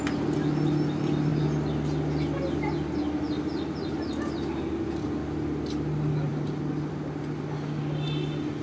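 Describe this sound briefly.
A train's engine running with a steady low hum that slowly fades. Birds chirp faintly above it several times.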